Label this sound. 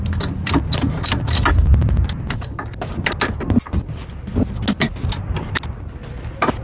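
engine, wrench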